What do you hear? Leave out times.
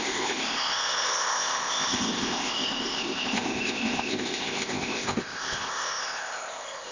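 Porter Cable 7514 half-inch corded drill running under heavy feed pressure, a dull 1.5-inch spade bit boring into wood, with a steady motor whine that it keeps up without strain.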